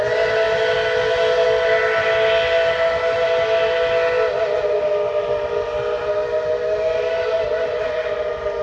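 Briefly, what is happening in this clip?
Tweetsie Railroad No. 12, a 4-6-0 steam locomotive, running with a quick, even rhythmic beat.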